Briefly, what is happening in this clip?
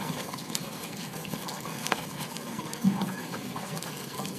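African grey parrot chewing a plastic pen with its beak: scattered small clicks and cracks over a steady hiss, with a few sharper snaps now and then.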